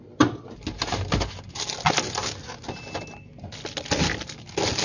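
Plastic fruit punnets and food packaging rustling and crinkling as they are handled and set on fridge shelves, in irregular bursts.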